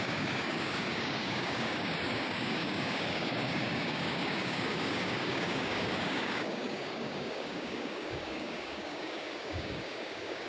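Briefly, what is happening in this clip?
Muddy floodwater rushing past trapped vehicles and debris, a steady loud rush.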